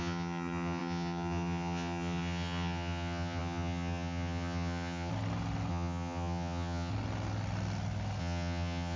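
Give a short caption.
Vehicle engine held at high, steady revs during a tyre-smoking burnout.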